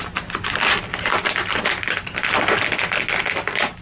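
Clear plastic packaging crinkling and rustling in the hands as a small accessory is unwrapped, a dense, irregular run of crackles and clicks.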